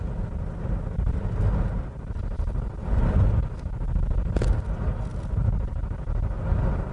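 Inside the cabin of a 2016 Honda Pilot with a 3.5-litre V6 cruising at about 50 mph: a steady low rumble of road and engine noise as it gathers speed, the engine running smoothly now that the fault is repaired. A single sharp click about four and a half seconds in.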